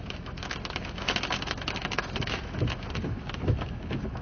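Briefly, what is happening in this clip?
Heavy rain striking a vehicle's roof and windshield, a dense, steady patter of drops.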